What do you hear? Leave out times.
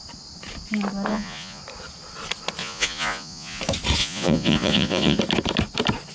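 Hands-on carpentry sounds from fitting and clamping wooden siding boards: scattered knocks and handling noises.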